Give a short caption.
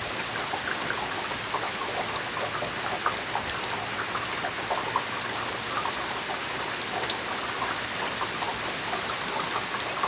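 Rain pouring steadily, with a dense patter of close drops.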